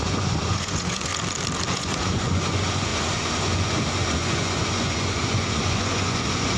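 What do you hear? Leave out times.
Modenas NS200's single-cylinder engine running under hard acceleration, heard from the rider's seat under heavy wind rush on the microphone.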